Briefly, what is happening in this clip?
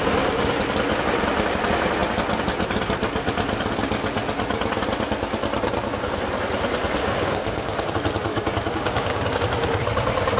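Single-cylinder hot-bulb engines of Lanz Bulldog-type vintage tractors, an Ursus among them, running with a fast, even beat.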